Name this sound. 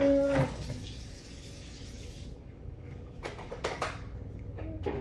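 water tap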